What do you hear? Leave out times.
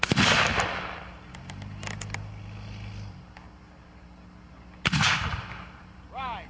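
Black-powder musket shots in a reenactment skirmish.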